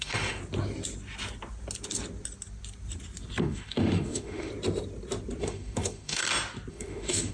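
Irregular clicks and light clinks of small brake parts and tools being handled while a hydraulic disc brake is taken apart, with a few louder knocks about three and a half and six and a half seconds in.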